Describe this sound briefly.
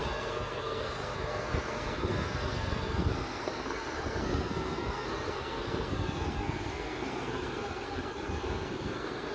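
Engine of a Stryda 600S amphibious boat running steadily as the boat drives on its own wheels over land.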